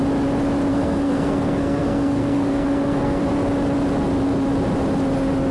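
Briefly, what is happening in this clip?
Sport motorcycle engine running at a steady cruise under wind rush.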